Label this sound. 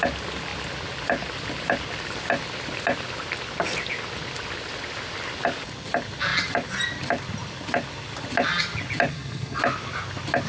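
knife chopping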